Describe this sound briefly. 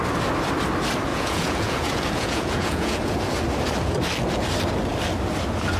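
Cloth rag rubbing and wiping over the rear differential housing: a soft, irregular scrubbing.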